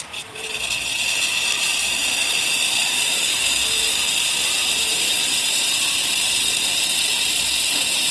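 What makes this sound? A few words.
espresso machine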